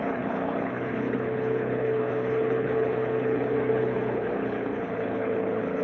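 Tohatsu 5 hp outboard motor running steadily under way, a constant engine drone with a whine on top.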